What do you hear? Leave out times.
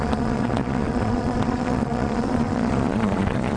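DJI Phantom 2 quadcopter's electric motors and propellers whirring steadily right by the microphone. The whine shifts in pitch a few times as the motor speeds change to hold the drone in the air.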